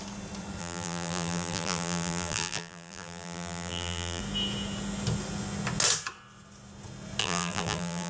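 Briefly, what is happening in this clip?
Handling noise from an antique sheet-metal lantern being turned over by hand.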